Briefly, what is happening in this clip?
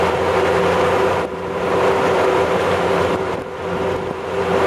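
A 350 cubic-inch V8 MerCruiser boat engine running steadily under way, mixed with the rush of the wake and wind.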